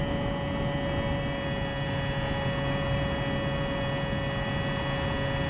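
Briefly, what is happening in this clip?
RC model aircraft's motor and propeller running steadily in flight, heard from the onboard camera as a steady whine of several tones that drift slightly in pitch, over a rush of air noise.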